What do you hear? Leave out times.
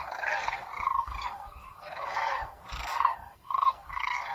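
A large flock of sandhill cranes calling, many calls overlapping in a continuous chorus.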